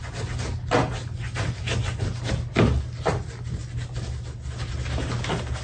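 Cheap 1-inch disposable paint brush dabbing and scrubbing stain onto rough plaster rock: a run of quiet brush strokes, with two louder taps about one and three seconds in.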